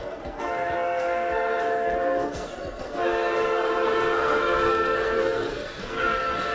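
Large-scale model circus train's onboard sound unit sounding a multi-tone train horn: two long blasts, then a third starting about five and a half seconds in.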